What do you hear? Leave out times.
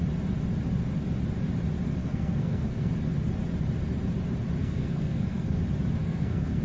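Air conditioner running: a steady, even low rumble that does not change.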